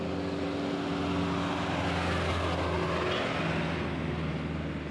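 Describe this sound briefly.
A motor vehicle passing by on the road.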